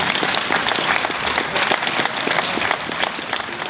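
Audience applauding, with individual hand claps standing out.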